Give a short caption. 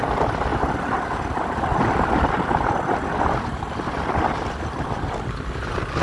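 Motorbike running steadily along a dirt track, its engine blended with an even rushing noise from the ride.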